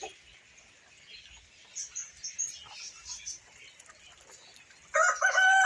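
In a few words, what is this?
rooster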